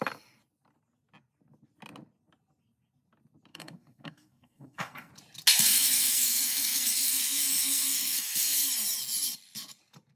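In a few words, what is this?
angle grinder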